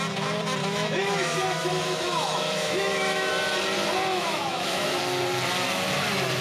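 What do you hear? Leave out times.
Several four-cylinder stock car engines revving together as the pack pulls away from a standing start and races on a dirt oval. Their pitches overlap and rise and fall as the drivers accelerate, shift and lift.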